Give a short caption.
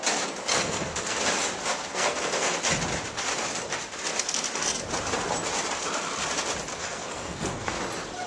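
Water-powered sawmill running, its wooden cog wheel meshing with a wooden trundle gear, wood on wood, with a dense continuous clatter of knocks.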